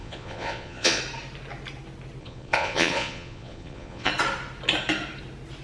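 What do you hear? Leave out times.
Metal cutlery clinking and scraping against dishes while eating, with scattered clinks of irregular spacing.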